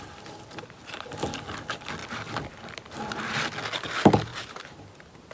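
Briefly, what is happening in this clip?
Paper fast-food bag and burger wrapper rustling and crinkling as hands dig through them.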